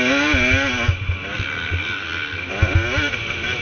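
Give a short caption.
2017 KTM 250 SX two-stroke motocross engine racing hard, its pitch rising and falling over and over as the throttle is worked and the gears change.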